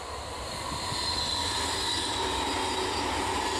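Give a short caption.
A red electric multiple-unit commuter train passing on the rails.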